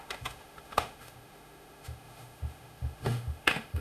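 Sharp plastic clicks and light knocks from handling a clear plastic 2.5-inch hard drive enclosure as a USB cable's plug is pushed into it, the loudest click about a second in, then a run of softer knocks near the end. A faint steady hum lies underneath.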